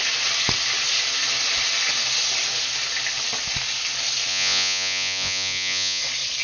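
Hilsa fish heads sizzling steadily as they fry in hot oil in a metal kadai, with a few sharp clicks of a metal spatula against the pan as the heads are turned and lifted out.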